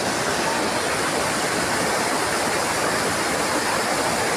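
Floodwater rushing steadily, a continuous even rush of fast-flowing water from a flash flood that burst out of a railway tunnel.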